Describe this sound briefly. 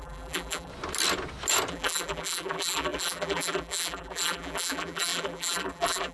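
Hand socket ratchet clicking as a bolt inside a car door is turned.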